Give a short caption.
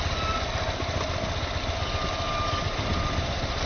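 Steady low rumble over a light hiss of outdoor background noise.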